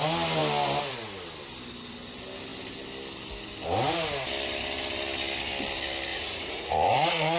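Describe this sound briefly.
Gas chainsaw revved in repeated bursts.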